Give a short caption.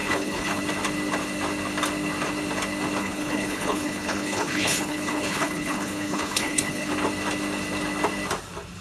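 Hoover front-loading washing machine in the main wash: the drum motor runs with a steady hum while the wet shirts tumble, with irregular soft knocks and splashes.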